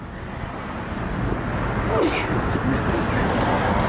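Road traffic noise from a passing vehicle, building up steadily, with a brief falling whine near the middle.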